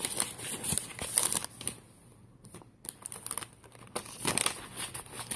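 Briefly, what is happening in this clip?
Printed paper wrapping and plastic snack bags crinkling as the wrapping is folded back and the snacks are handled.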